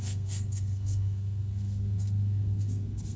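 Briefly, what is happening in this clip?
Hake brush dabbing and scratching across watercolour paper to texture the foreground: a run of quick, dry, irregular taps, over a steady low hum.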